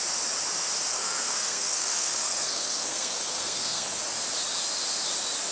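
Steady outdoor background hiss, strongest high in pitch, with a faint short chirp about a second in.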